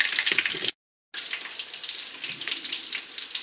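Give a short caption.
Hot seed oil sizzling and crackling in a small stainless steel pan as breaded artichoke pieces fry.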